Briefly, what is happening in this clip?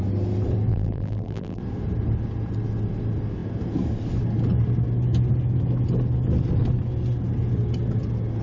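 Mitsubishi Pajero Mini's engine running, heard from inside the cabin as it drives along a rough dirt forest road, its note rising and falling with the throttle. Occasional knocks and rattles come from the bumpy road surface.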